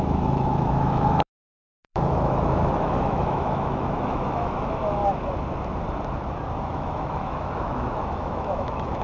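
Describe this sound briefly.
Kawasaki ZX-11's inline-four engine running at idle and revved with quick throttle blips.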